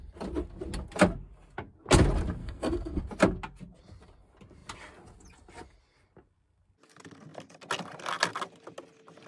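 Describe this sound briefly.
Metal parts and tools clicking and rattling as a pickup truck's door handle hardware is worked on inside the open door.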